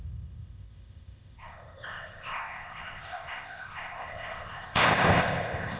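A pack of beagles baying on a rabbit's trail, the calls overlapping, then a single loud gunshot about four and a half seconds in, its echo dying away over a second.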